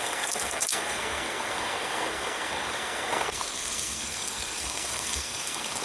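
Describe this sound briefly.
Pork belly, mushrooms and minari sizzling steadily in a cast-iron skillet.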